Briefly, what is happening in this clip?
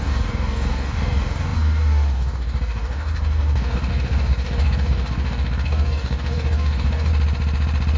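Small petrol engine of a Hulk-1 walk-behind cultivator fitted with a plough, running steadily and growing louder as the machine comes closer.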